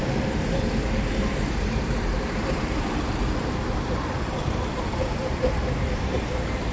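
Cars moving slowly through a busy parking lot: a steady low traffic rumble with a constant hum running under it.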